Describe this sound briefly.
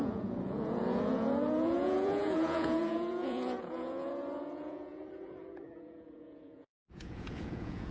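Racing sport motorcycles on a start line.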